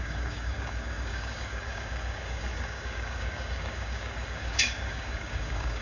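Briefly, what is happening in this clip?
Dry prawn curry sizzling softly in a hot pan, a faint steady hiss.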